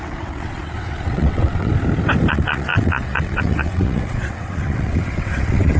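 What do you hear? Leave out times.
Vintage tractor engine running steadily.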